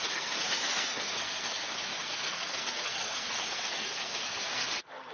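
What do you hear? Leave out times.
Waterfall rushing.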